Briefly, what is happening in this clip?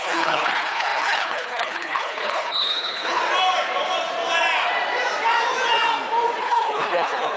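Spectator crowd in a gymnasium: many overlapping voices calling and shouting.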